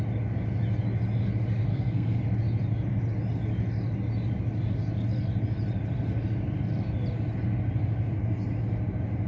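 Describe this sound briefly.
Steady low drone of an engine running at constant speed, unchanging throughout, with faint scattered ticks above it.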